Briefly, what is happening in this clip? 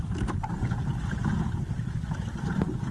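Wind rumbling on the microphone and water lapping at the hull of a small outrigger canoe, with a few faint clicks.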